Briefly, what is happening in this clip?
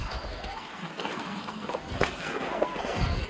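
Choppy water splashing and sloshing against a stand-up paddleboard, in irregular surges, with gusts of wind rumbling on the microphone.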